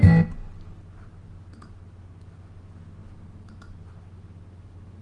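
A short vocal sound at the very start, then a few faint, scattered clicks over a low steady hum.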